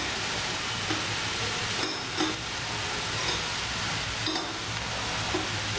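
Steady sizzle of grated carrot, onion and cabbage frying in oil in a steel kadai, with water boiling in the pot beside it. A few light clinks of a metal slotted spoon come as macaroni is lifted out of the water.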